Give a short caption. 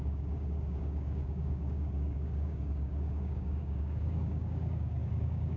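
A 522 cubic-inch twin-turbo big-block Chevrolet V8 is started, heard from inside the cabin.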